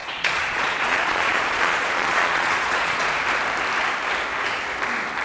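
Audience applauding, breaking out a moment after the start and going on at an even level.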